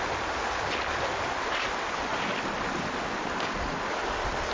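Steady rush of a shallow flowing stream, with a few faint light taps and rustles about one, two and three and a half seconds in.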